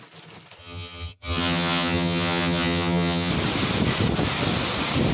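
Storm wind and heavy rain blasting against the microphone, starting suddenly and loud about one and a half seconds in, after a short stretch of much quieter outdoor noise.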